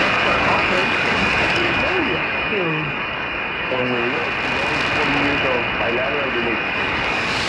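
Weak shortwave AM broadcast on 9570 kHz received by an RSPduo SDR through an MFJ end-fed wire antenna: loud hiss and static with a steady high whistle, and a voice only faintly audible beneath the noise. The signal barely rises above the noise, a sign that this antenna is doing poorly on this station.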